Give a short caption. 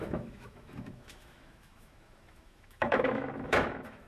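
A series of knocks and thunks from a motorhome's kitchen covers being handled: the sink cover and the hinged stove-top lid being moved and lifted.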